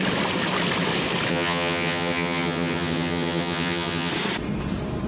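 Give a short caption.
Steady splashing of water pouring from a fountain spout into a stone basin.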